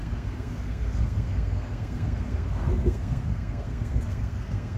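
Steady low rumble of a passenger train running along the track, heard from inside the car.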